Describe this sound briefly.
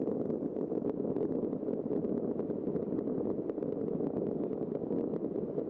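Dense fireworks barrage: a continuous rumble of many shells bursting together, with rapid crackles and pops throughout. It comes in suddenly and holds steady.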